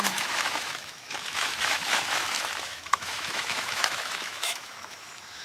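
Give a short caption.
Large leafy plants being pulled up by hand from garden soil: leaves rustling and crinkling, with roots tearing and soil crackling and pattering off them.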